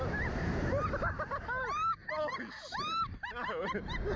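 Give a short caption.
A man and a woman laughing hard on a slingshot ride, with high-pitched squeals that rise and fall, over wind rumble on the microphone.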